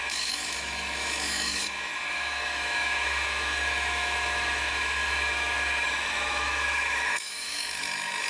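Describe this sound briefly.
ТЧФ-2 cutter-sharpening machine running: its electric motor spins the abrasive wheel with a steady hum while the wheel grinds the teeth of a steel milling cutter under coolant. The harsh grinding rasp starts and stops again and again as the cutter is fed into and away from the wheel.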